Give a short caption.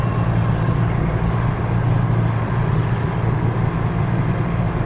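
Grasshopper 125V zero-turn riding mower running steadily under load while mowing grass, its engine and spinning blades making an even, unbroken drone.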